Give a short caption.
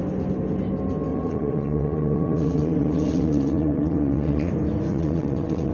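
A MAZ-105 city bus's diesel engine and drivetrain running under way, heard on board.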